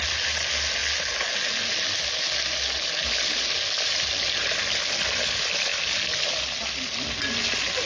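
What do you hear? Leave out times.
Whole fish deep-frying in hot oil in a pot over a charcoal fire.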